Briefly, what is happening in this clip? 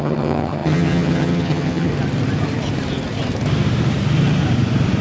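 410 sprint car engines running, heard in a series of cut-together shots.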